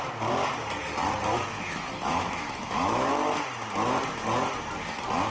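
RedMax two-stroke engine on a stick edger, running and revved in repeated throttle blips about once a second, its pitch rising and falling with each. This is the test run of the engine just swapped onto the edger.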